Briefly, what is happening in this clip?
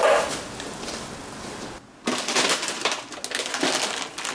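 Bags and carried things being handled: cloth and plastic rustling and crinkling.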